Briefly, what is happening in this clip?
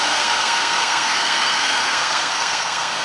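Wind rushing over the microphone on a moving Bajaj Pulsar NS200 motorcycle, with the single-cylinder engine's hum underneath.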